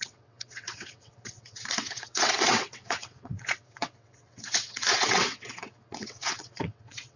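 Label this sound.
foil wrapper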